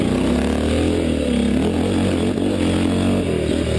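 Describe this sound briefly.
Classic 500cc motocross bike's engine revving under hard riding, its pitch rising and falling again and again as the throttle is opened and shut, heard onboard with wind rushing past.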